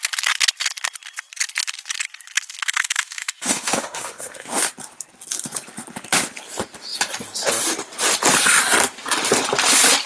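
A cardboard shipping box and its plastic packaging being opened and handled: a busy run of rustling, crinkling and sharp clicks and scrapes. It grows louder and fuller about three and a half seconds in.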